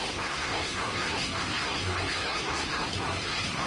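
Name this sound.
stirring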